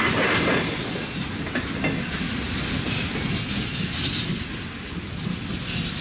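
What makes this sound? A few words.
freight train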